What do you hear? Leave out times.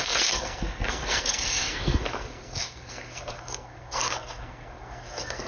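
Crinkling and tearing of a trading card pack's foil wrapper as it is opened.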